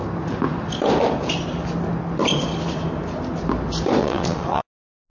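Tennis rally on a hard court: racket strings striking the ball about every one and a half seconds, with a short high squeak in the middle. The sound cuts out for a moment near the end.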